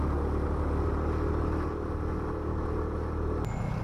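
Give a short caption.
Suzuki GS 150SE motorcycle's single-cylinder engine running steadily under way.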